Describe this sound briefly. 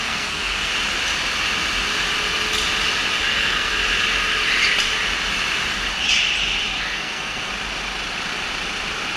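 Go-kart engines running steadily in a race on an indoor track, with a faint whine that shifts in pitch as the karts speed up and slow down.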